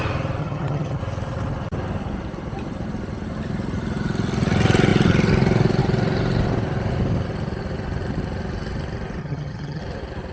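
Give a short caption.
Motorcycle and street traffic noise.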